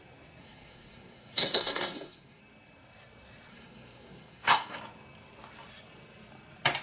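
Small hard objects clinking as painting tools are handled on a table. There is a quick, bright rattle of clinks lasting under a second, then a single sharp click a few seconds later and two more clicks near the end.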